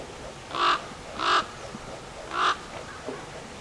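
A crow cawing: three short, harsh caws about a second apart, then a fainter fourth call near the end.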